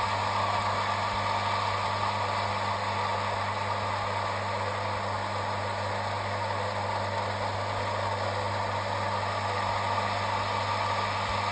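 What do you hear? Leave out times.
Metabo water pumping station's electric pump running steadily, a constant motor hum and whir.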